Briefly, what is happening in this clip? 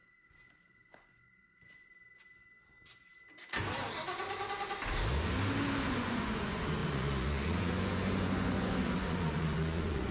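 An electric fuel pump whines steadily as it primes a freshly changed fuel filter.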